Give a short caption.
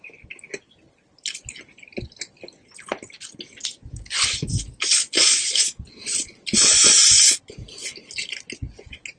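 Close-miked eating of Indomie Mi Goreng instant fried noodles: wet chewing and small mouth clicks.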